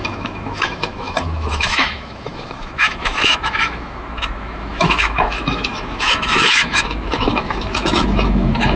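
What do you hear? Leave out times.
Hand tool working on metal while water pump mounting bolts are tightened from below: scattered irregular clicks and light scrapes.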